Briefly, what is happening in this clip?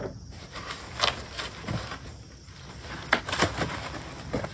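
A large cardboard shipping box being opened by hand: its flaps and packing crinkle and scrape, with irregular sharp knocks and crackles.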